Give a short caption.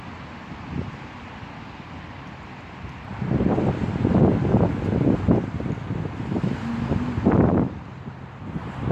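Street ambience.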